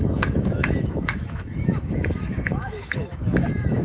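Ambient sound of a youth baseball game: distant calls and chatter from players and spectators over a low outdoor rumble. Three sharp snaps about half a second apart come in the first second and a half.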